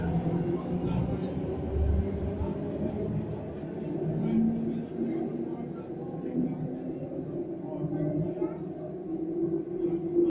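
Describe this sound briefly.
A Sydney Trains Waratah double-deck electric train departs an underground platform, its traction motors whining and rising in pitch as it accelerates away into the tunnel. The wheels rumble beneath the whine, and the sound echoes off the station's tunnel walls.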